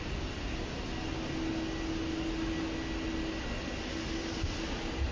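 Steady hiss of background noise in a large hall, with a faint hum underneath and two soft low thumps about four and a half seconds in.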